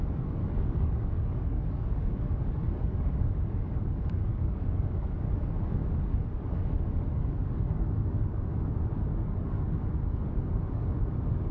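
Steady low road noise of a car driving at highway speed, heard from inside the cabin.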